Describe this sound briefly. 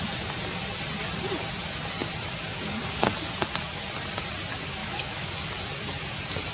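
Steady rain falling on leaves.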